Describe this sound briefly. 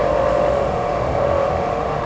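A 12-volt air compressor running with a steady drone whose pitch wavers slightly.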